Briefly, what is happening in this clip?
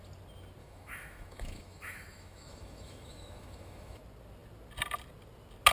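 A few short, harsh bird calls.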